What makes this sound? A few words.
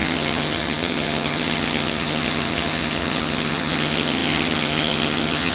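moped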